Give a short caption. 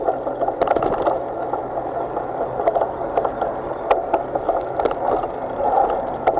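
Water rushing and gurgling along the hull of a small paddled boat, with many scattered clicks and knocks.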